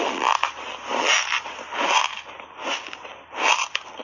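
Close-miked chewing of a mouthful of squeaky compacted shaved ice dusted with matcha and milk powder: about five crunches, evenly spaced a little under a second apart.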